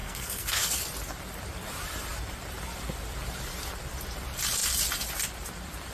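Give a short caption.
Heavy rain falling steadily.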